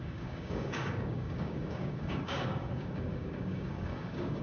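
Loaded tank-container flatcars of a freight train rolling slowly past on the rails: a steady low rumble of the wheels, with two short, sharp metallic clanks about a second and two and a half seconds in.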